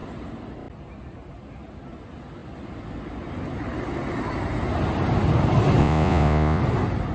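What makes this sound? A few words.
roller coaster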